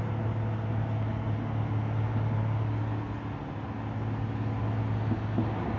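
Steady low room hum, with faint squeaks and rubs of a marker writing on a whiteboard.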